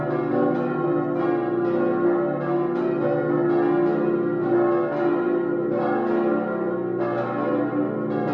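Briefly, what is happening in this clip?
Full peal of cast-steel church bells swinging together, their strokes overlapping in a steady, dense ringing with no pause.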